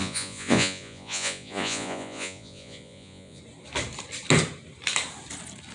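A German Shepherd eating treats and hunting for them on a hardwood floor: a string of irregular knocks and crunches, loudest about half a second in and again just before four and a half seconds in.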